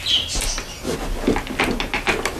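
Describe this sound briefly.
Marker pens being picked up and handled.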